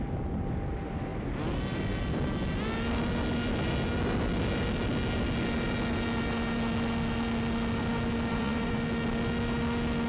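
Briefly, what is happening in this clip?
Electric motor and pusher propeller of an Easystar foam model plane whining at a steady pitch, heard from the onboard camera with wind rushing over its microphone.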